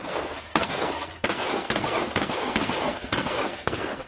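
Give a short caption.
Rapid string of shotgun shots from a competitor shooting a practical shotgun stage, fired at uneven intervals, some in quick pairs, each shot trailing off in a ringing echo.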